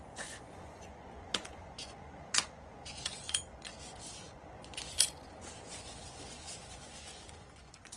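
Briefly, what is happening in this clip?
Small metal parts of an Abu Garcia Ambassadeur 2500C baitcasting reel clicking and clinking as they are handled and set into metal parts cups, with tweezers and a screwdriver tapping against them. The clicks come irregularly, some with a brief ring, over a steady low hum.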